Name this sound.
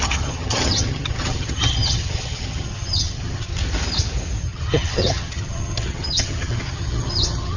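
bird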